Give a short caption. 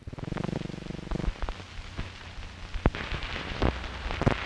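Old film soundtrack noise.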